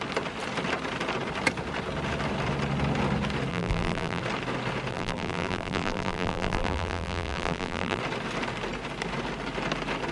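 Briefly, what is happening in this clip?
Close eating sounds: biting and chewing fried chicken fingers, with small clicks and crunches.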